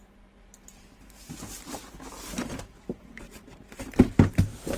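Cardboard box being handled and opened: soft rustling and scraping, then a quick cluster of sharp knocks a little past the middle.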